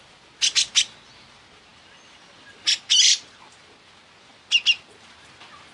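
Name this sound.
bulbul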